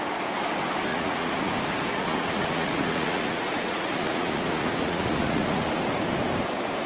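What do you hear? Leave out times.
Ocean surf breaking along a beach, a steady rushing noise.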